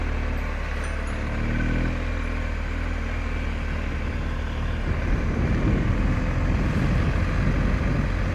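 BMW R 1250 GS boxer-twin motorcycle running steadily under way. From about five seconds in, a rougher, fluctuating rumble comes in and the sound gets a little louder.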